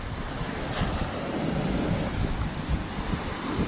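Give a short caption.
Surf breaking and washing onto the beach, with wind buffeting the microphone as a steady low rumble.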